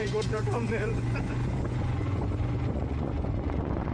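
Motorcycle engine running steadily under wind rush on the microphone while riding. A voice is heard briefly in the first second or so.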